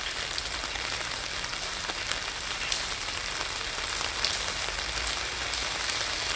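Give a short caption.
Steady rain pattering on wet pavement and on an umbrella overhead, with many single drops ticking close by. A low rumble comes and goes underneath.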